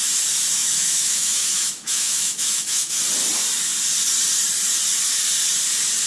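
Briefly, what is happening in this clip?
Cup spray gun spraying ceramic coating.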